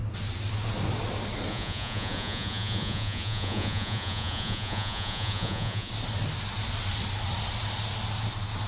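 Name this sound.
spray gun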